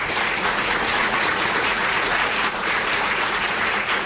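Audience applauding, a dense, steady round of clapping.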